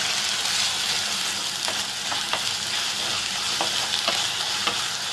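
Sliced onions and ginger-garlic paste frying with a steady sizzle in a clay pot, stirred with a wooden spatula that scrapes and knocks against the pot now and then.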